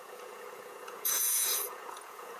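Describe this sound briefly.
A scuba diver breathing through a regulator.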